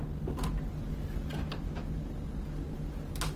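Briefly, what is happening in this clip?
A screwdriver backs out the screws of a plastic light-switch faceplate and the plate comes off the wall, making scattered small clicks and scrapes over a low steady hum.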